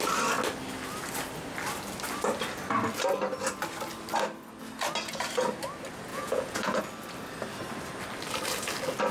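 Stainless steel bowls clinking and knocking at irregular intervals as raw poultry is handled in one bowl and cut pieces are put into the other.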